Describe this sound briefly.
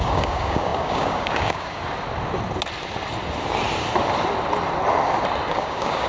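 Ice hockey play close to the goal: skate blades scraping and cutting on the ice, with sticks and puck clacking and occasional distant shouts from players.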